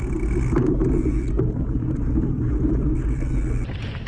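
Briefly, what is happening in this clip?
Mountain bike riding fast over a dirt race trail: wind buffeting the handlebar-mounted camera's microphone and the bike rattling, with scattered sharp knocks as it hits bumps.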